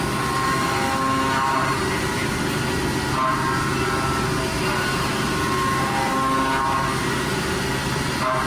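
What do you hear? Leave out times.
5-axis Haas CNC mill rough-machining an aluminium GM LS6 cylinder head.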